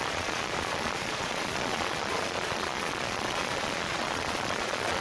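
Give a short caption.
Steady, fairly heavy rain falling on a taut waterproof 3x6 m flysheet tarp, the drops hitting the fabric with an even, unbroken rush.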